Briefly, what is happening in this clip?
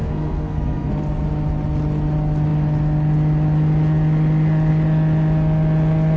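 Yamaha Tracer 900 GT's 847 cc inline-three running through an Akrapovic titanium exhaust with the dB killer removed, heard onboard.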